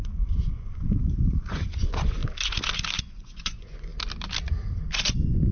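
A pistol being handled: a quick run of sharp metallic clicks and rattles about two and a half seconds in, then a few single clicks, over a low wind rumble on the microphone.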